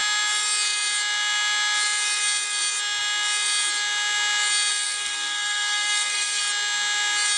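Dremel rotary tool with a diamond burr grinding the curved section of a steel pocket-knife screwdriver blade. A steady high-pitched whine runs under a grinding hiss that swells and fades several times.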